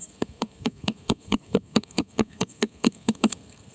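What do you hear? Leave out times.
A hand tool tapping and chipping at rock and packed dirt.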